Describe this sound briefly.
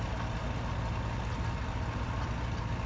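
Tractor engine idling, a steady low rumble that holds even throughout.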